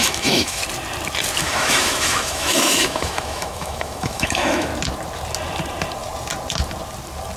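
Hand pump on a gear-oil bottle being worked to push new gear lube through a hose into an outboard's lower unit: irregular soft clicks and squelching strokes, with one louder rushing noise about two and a half seconds in and a few sharp ticks later.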